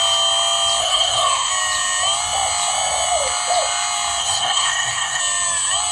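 Hydraulic pump of a radio-controlled Kobelco SK200 excavator model giving a steady, high, multi-toned whine as the boom and bucket move, its pitch dipping briefly near the end as the arm takes load.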